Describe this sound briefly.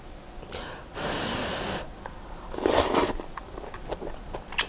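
Close-miked mouth sounds of someone eating glass noodles: a few long slurps.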